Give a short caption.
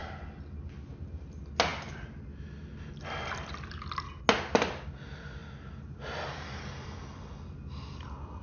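Ice cubes clinking against a glass tumbler, with several sharp clinks, and liquor poured over the ice in two short pours.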